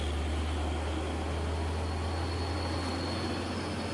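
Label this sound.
truck engine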